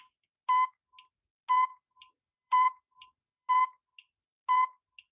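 Quiz countdown timer beeping once a second, each beep short and high-pitched, with a much fainter blip halfway between beeps, counting down the seconds left to answer.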